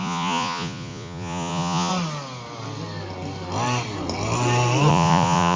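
FG Marder RC buggy's 25 cc two-stroke petrol engine running under throttle. Its note rises and falls several times as the throttle is worked, dips lower around the middle and holds higher near the end.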